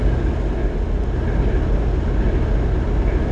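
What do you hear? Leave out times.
British Rail Class 09 diesel shunter's English Electric six-cylinder engine running with a steady, deep rumble.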